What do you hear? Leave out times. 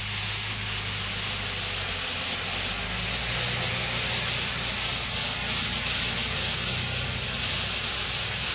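Model trains running on an HO and N scale layout: a steady rolling hiss of wheels on the rails over a low motor hum.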